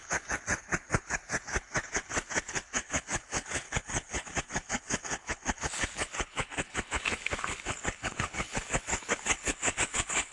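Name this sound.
firework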